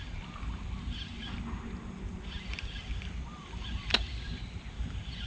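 Outdoor ambience: birds chirping and calling now and then over a steady low rumble, with one sharp click about four seconds in.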